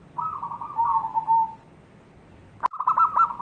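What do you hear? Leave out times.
Zebra dove (perkutut) cooing loudly.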